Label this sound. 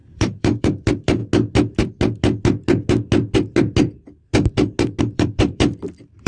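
hammer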